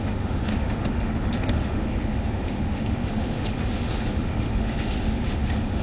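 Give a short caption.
Steady low rumble of a car running while parked, heard inside the cabin.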